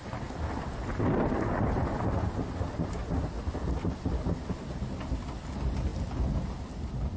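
Rain and rolling thunder, cutting in suddenly and swelling to a crackling peak about a second in, then rumbling on steadily before fading out at the end.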